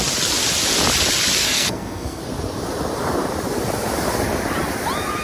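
Surf breaking and washing up a shingle beach, with wind buffeting the microphone. The sound turns duller about two seconds in, and a brief high call sounds near the end.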